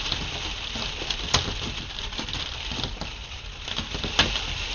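Rain falling in a steady patter, with many small drop ticks and two louder taps about one and a half seconds in and near the end.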